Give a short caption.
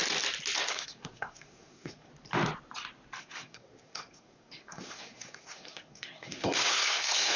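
Foil trading-card pack wrappers crinkling and being torn open as the packs are handled, in repeated bursts.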